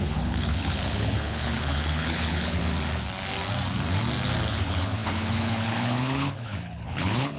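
Several four-cylinder demolition derby cars' engines revving at once, their pitches rising and falling as they accelerate and back off, with a sharp rev near the end.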